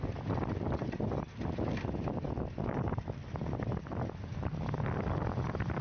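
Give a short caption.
Wind buffeting the microphone of a handlebar-mounted camera on a moving bicycle: a steady, loud low rumble that dips briefly a few times.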